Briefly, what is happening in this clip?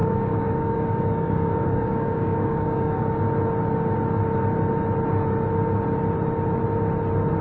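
Tractor engine running steadily under load while a Kuhn GMD 800 disc mower's spinning discs cut hay: a constant drone with a steady whine on top.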